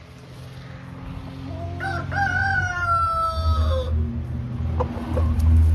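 A rooster crowing once: a drawn-out call of about two seconds that eases down in pitch at its end. A few short clucks from the flock follow, with a low rumble near the end.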